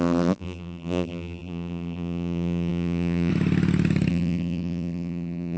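2008 Harley-Davidson Dyna Fat Bob's Twin Cam 96 V-twin running through Vance & Hines aftermarket exhaust. The sound breaks off abruptly about half a second in, then the engine comes back quieter, swells to a peak around four seconds and eases off, with the pitch rising again near the end.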